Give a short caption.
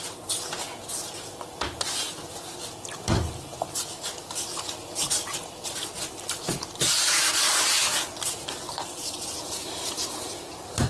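Hands rolling and pressing pieces of bread dough into balls on a floured countertop.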